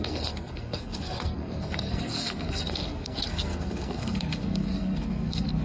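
A mongoose moving down a tree trunk and onto leaf litter: scattered light clicks and scratches, over a steady low hum.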